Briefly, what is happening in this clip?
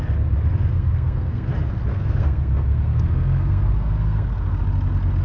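Off-road four-wheel-drive vehicle's engine running steadily while it drives slowly along a dirt track, heard from inside the vehicle as a low rumble.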